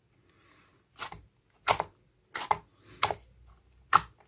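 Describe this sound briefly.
Slime being squeezed, folded and stretched by hand.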